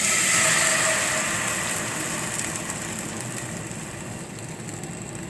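Milk sizzling in a hot nonstick pan that still holds oil from frying bread. It starts suddenly, is loudest at first, then slowly dies down to a steady hiss.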